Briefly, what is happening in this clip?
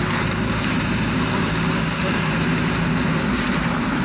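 Concrete transit mixer truck's diesel engine running steadily to turn the drum while it discharges wet concrete down its chute.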